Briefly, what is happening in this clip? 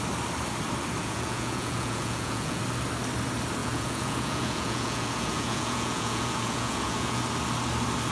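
Hot tub jets running: water churning and hissing with bubbles, over the steady hum of the jet pump motor.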